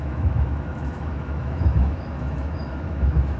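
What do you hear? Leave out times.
Sheffield Supertram tram running along the line, heard from on board: a steady low rumble of wheels on rail with a faint steady whine and occasional low thumps.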